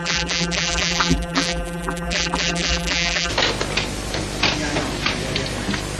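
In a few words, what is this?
typewriter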